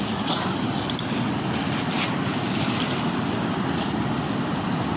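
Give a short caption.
Steady low rumbling noise throughout.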